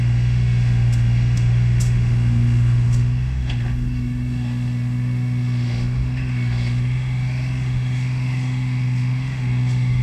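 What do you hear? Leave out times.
Mini excavator's diesel engine running steadily while it digs, getting louder in stretches as the hydraulics take load, with a few short clanks from the bucket and boom.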